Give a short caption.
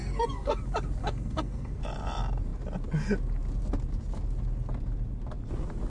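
A 4x4 driving slowly over a rough dirt track, heard from inside.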